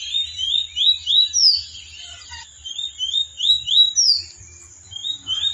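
A songbird singing in short phrases of quick rising whistled notes, each phrase closing with a higher falling note, with brief pauses between phrases. A faint low hum runs underneath.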